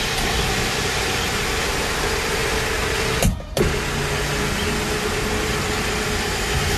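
Electric sunroof motor running with a steady hum as the glass panel slides open. It breaks off briefly about three seconds in, then runs again as the panel slides closed.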